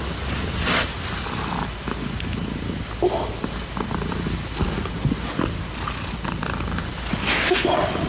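Tabby cat purring, a faint, steady low rumble, while a hand rubs its head and cheeks; soft rustles of fur and a few light clicks from the stroking hand.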